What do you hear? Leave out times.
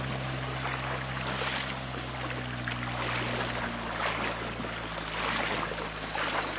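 A 4x4 engine running at steady low revs while the vehicle wades through a river crossing, with water rushing and splashing around it.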